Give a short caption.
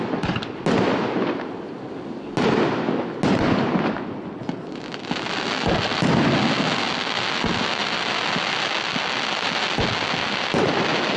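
A 418-shot firework compound cake firing.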